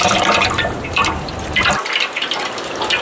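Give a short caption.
Water poured in a thin stream from a large jug into an aluminium basin, splashing as peeled potatoes are rinsed in it by hand. The pouring stops and starts several times.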